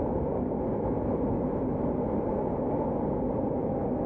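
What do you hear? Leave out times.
Running noise of a JR Hokkaido 731 series electric train's Hitachi IGBT-VVVF motor car, heard from inside the car: a steady, even rumble of wheels on rail and running gear, with no change in speed.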